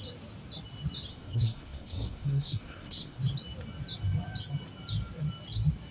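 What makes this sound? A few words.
bird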